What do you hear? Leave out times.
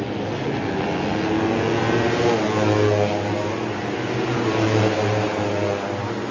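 Several 150cc four-stroke underbone racing motorcycles running hard in a pack, their engine notes overlapping and rising and falling as the bikes rev, shift and pass.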